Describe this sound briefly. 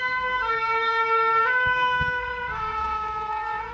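Emergency vehicle two-tone sirens going past in the street, heard in three separate takes with abrupt cuts between them.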